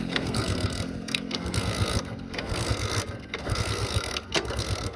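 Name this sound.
motorcycle engine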